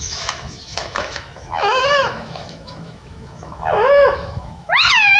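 Indian ringneck parrot giving three short calls, each arching up and down in pitch, about one and a half, three and a half and four and a half seconds in, the last the loudest. A few light clicks come before them.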